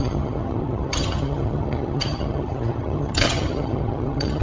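Cable machine weight stack clinking once per rep during triceps pushdowns: five short metallic clinks with a slight ring, about a second apart, the fourth the loudest.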